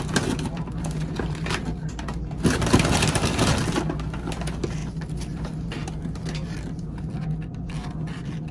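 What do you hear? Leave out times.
Crisp tortilla chips clicking and crackling as they are handled and laid by hand onto a metal baking sheet, in several short bursts of rustling with sharp clicks between.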